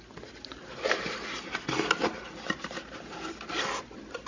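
Small cardboard box being opened by hand: the tuck-in lid and flaps scrape and rub, with a few light clicks, in irregular bursts about one, two and four seconds in.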